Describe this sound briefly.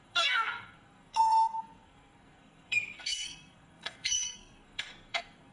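African grey parrot calling.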